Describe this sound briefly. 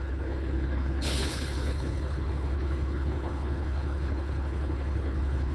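Volvo Olympian double-decker bus heard from the lower deck while under way.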